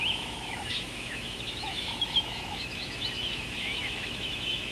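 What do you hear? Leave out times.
Wild birds calling: many short high chirps over a steady high-pitched chorus.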